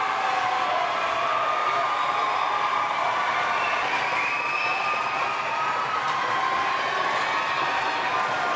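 Arena crowd cheering and shouting, steady throughout, with drawn-out wavering voices rising and falling above the general noise.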